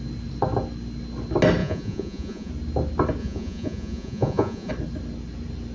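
Scattered small clicks and wet mouth noises of someone eating a banana straight off a plate without hands, with one sharper, louder knock about one and a half seconds in, over a steady low room hum.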